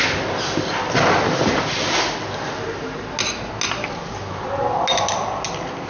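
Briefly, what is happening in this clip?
Light clinks and taps of small glass lab bottles and a glass rod being handled on a tiled bench.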